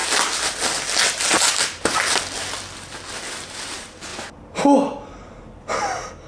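Bubble wrap crinkling and crackling as it is pulled off a badminton racket, dense for about five seconds. Then a man's two short exclamations, about a second apart.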